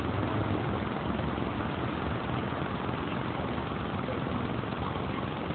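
Steady hum of city street traffic, cars passing on the road.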